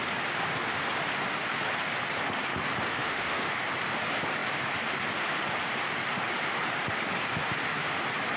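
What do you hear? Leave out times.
Hailstorm: hailstones falling thick and fast onto the ground, a loud, steady, dense hiss of countless small impacts that never lets up.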